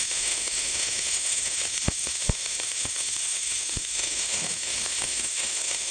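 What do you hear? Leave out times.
Stick (shielded metal arc) welding arc from a MultiPro EG 200A-SC inverter welder, burning steadily without going out.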